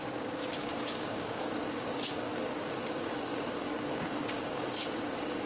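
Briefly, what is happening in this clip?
Scattered light metal clicks and ticks as steel feeler gauge blades are worked into the gap between an FE Ford intake manifold and cylinder head, checking the gasket seal, over a steady low hum.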